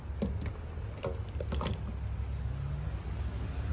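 Refuelling a car at a gas pump: a few sharp clicks in the first two seconds over a low, steady rumble.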